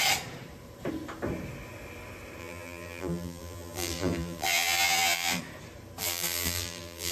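Hardinge VMC-600's 20-tool carousel tool changer running a tool change. There are sharp bursts of air hissing as the spindle releases and clamps the tool, clunks as the carousel moves, and a short whine in between.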